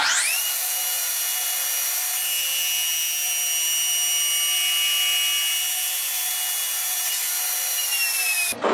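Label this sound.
table saw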